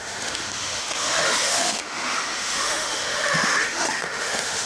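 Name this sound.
skateboard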